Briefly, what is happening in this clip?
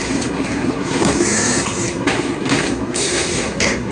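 Close-up eating sounds: chewing and lip-smacking, with wet squelches of fingers mixing rice and fish curry on a steel plate.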